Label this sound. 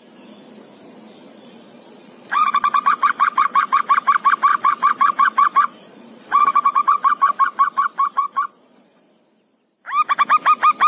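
dove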